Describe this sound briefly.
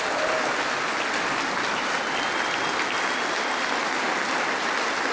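Steady, sustained applause from a large crowd filling a big chamber, many people clapping at once.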